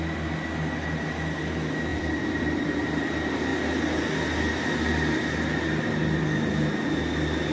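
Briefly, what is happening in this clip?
ScotRail Class 158 diesel multiple unit pulling away from the platform, its underfloor diesel engines running with a steady high whine over them.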